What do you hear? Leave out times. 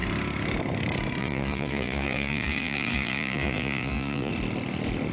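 Motorbike engines running steadily on the move, with road and wind rush on the microphone.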